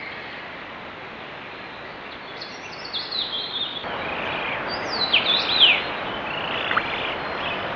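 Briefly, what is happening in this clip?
Trail-camera forest ambience with a steady hiss.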